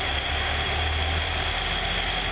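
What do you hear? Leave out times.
Tiger Moth biplane's engine running steadily in flight, with wind rushing past a wing-mounted camera.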